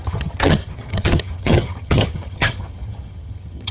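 Gorilla tape, a plastic-coated cloth gaffer tape, being pulled off the roll in a series of short noisy rips, about six in the first three seconds, with one more near the end.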